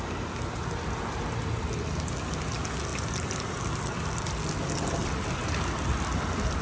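Diced corn, bell pepper and onion sizzling in hot oil in a frying pan, with many small crackles throughout.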